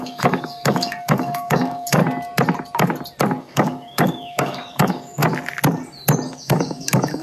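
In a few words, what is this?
cleaver chopping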